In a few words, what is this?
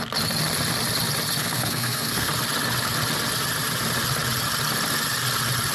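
drill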